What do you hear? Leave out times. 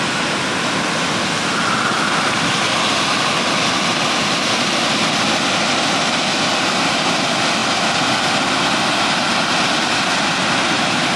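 Atlantic surf breaking on a sandy beach: a steady rush of waves and foam.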